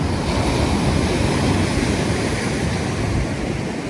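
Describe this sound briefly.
Ocean surf surging and breaking over a rock ledge, with wind buffeting the microphone.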